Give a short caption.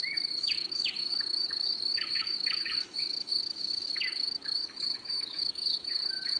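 An insect's steady, high-pitched trill runs on without a break, with short bird chirps scattered through it.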